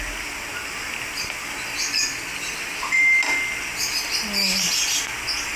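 A utensil strikes the rim of a metal steamer pot once, about halfway through, giving a single sharp clink with a brief ringing ding. Faint, short high chirps are scattered around it.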